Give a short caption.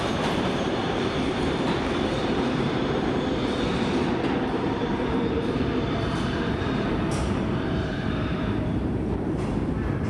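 New York City Subway 7 train of R188 cars (converted R142As) pulling out of an underground station. There is a dense rush of wheel and rail noise.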